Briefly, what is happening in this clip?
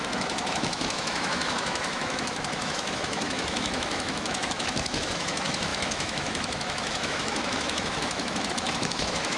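LEGO 7750 steam locomotive with its 12-volt motor running along the track, heard close up: a steady, rapid rattling clatter of the motor and plastic running gear.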